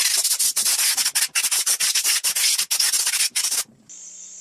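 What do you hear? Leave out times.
Gloved hands rummaging and sifting through a pile of sawdust to dig out a metal part, a scratchy rustling with a few knocks.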